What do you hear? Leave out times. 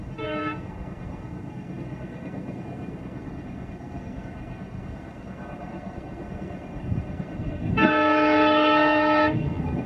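Twin WDG-3A diesel-electric locomotives, each with an ALCO 251 16-cylinder turbocharged engine, working in notch 8 (full throttle) at the head of a BCNA freight train and growing louder as they come through a tunnel.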